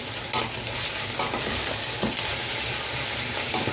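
Wooden spatula stirring spinach through hot palm oil and onions in a stainless steel saucepan: a steady sizzle with a few short knocks of the spatula against the pan.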